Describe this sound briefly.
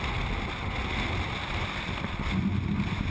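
Steady wind buffeting and road noise from a truck driving at speed, picked up by a camera mounted on the outside of the body beside a large knobby off-road tire.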